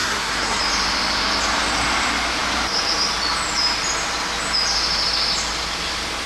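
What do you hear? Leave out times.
Steady outdoor background at a building site: an even hiss over a low rumble.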